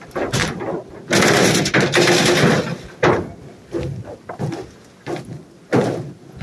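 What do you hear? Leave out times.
Footsteps on the perforated metal grating deck of a suspension footbridge.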